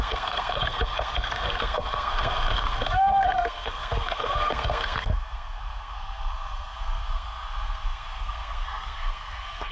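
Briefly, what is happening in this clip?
Waterfall spray pouring onto a camera held in the falls: a dense, loud rush of falling water with drops striking the camera.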